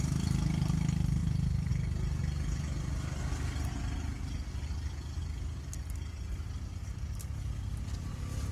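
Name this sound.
engine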